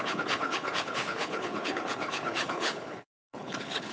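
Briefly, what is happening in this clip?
Small homemade lung-powered reciprocating air engine running.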